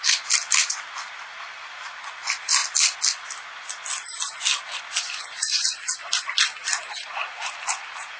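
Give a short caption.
A rabbit chewing crunchy vegetable close to the microphone.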